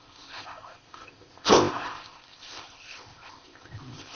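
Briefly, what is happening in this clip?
Water sloshing and plants rustling as a person wades through a blackwater stream and pushes vegetation into it.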